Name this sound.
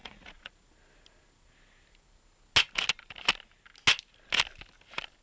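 impacts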